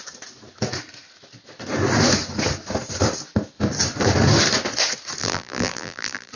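Scissors slitting the packing tape along the seam of a large cardboard box: irregular scratchy cuts and scraping against the cardboard, busiest in the middle.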